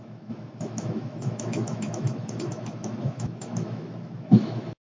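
Computer keyboard keys being tapped: a run of quick light clicks, about six a second. A louder thump comes near the end, and then the sound cuts off abruptly.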